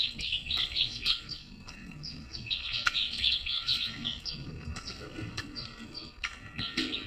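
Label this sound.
bird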